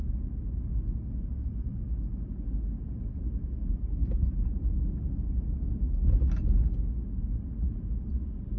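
Steady low road and engine rumble heard inside the cab of a 2019 Ford F-250 Super Duty pickup while driving. There is a short louder burst of noise about six and a half seconds in.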